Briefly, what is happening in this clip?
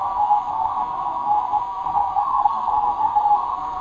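Receiver hiss squeezed into a narrow band by a CW filter, with a faint, wavering tone near 800 Hz in it: a 10 GHz moonbounce (EME) CW signal, echoed off the Moon, heard through an Icom IC-751 receiver.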